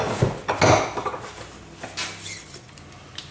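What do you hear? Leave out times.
Hand-handling noises as a hydraulic lock extender is wound by hand onto a motorcycle fork's oily damper rod wrapped in a cloth rag.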